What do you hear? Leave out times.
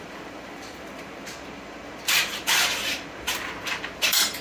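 Cordless drill driving screws through a steel mini-split wall bracket into plastic anchors in a concrete block wall, in a series of short bursts.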